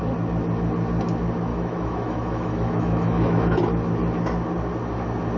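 Steady electrical hum with a fan-like hiss inside a centrifuge gondola, with a single click about three and a half seconds in.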